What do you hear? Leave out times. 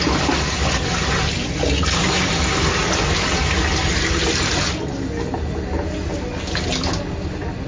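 Water from a pull-down kitchen faucet running into a stainless steel sink, splashing as hands rinse and wipe the basin.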